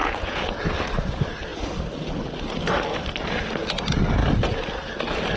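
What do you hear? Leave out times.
Mountain bike being ridden over rough trail ground: tyre noise with irregular knocks and rattles, and wind on the microphone.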